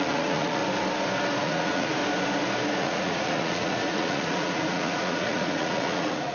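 A TIG welding machine's cooling fan and water cooler running steadily with a faint hum after the arc has stopped, fading away near the end.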